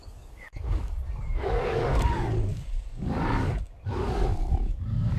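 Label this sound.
animal roar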